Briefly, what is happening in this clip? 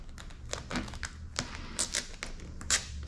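Clear plastic paint protection film crackling and peeling as its tacked edge is pulled free and handled by hand.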